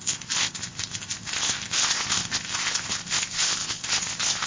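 Clear plastic packaging bags crinkling as they are handled, a continuous run of sharp crackles.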